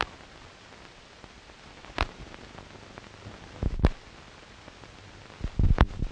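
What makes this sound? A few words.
knocks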